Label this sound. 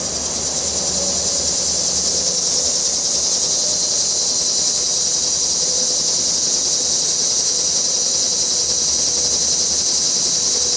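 cicada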